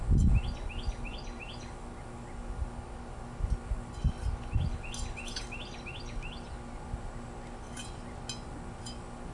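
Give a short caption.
Bird feeder ambience: several short runs of quick bird chirps.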